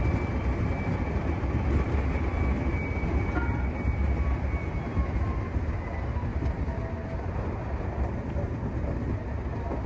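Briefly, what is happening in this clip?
Meitetsu 2200 series electric train running at speed, heard from inside the driver's cab: a steady rumble of wheels on rail with some clickety-clack, and faint whining tones that drift in pitch.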